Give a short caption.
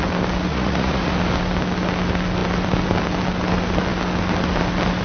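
Steady hiss with a constant low hum and no other sound: the noise floor of a silent film transfer.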